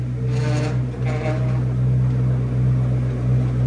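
A steady low mechanical hum with a few overtones, unchanging throughout, with two faint brief sounds about half a second and one and a half seconds in.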